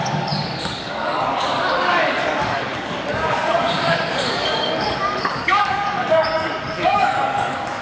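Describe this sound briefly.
Indoor basketball game in a large, echoing gym: players' and onlookers' voices and shouts overlapping, basketballs bouncing on the hardwood floor, and a few short high-pitched squeaks.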